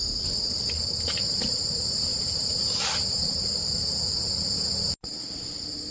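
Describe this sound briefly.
Insects shrilling steadily, cricket-like, in two high unbroken tones.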